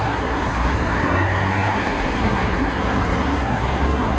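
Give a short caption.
Steady city road traffic: cars passing on a busy road, a continuous rush of tyres and engines with a low rumble underneath.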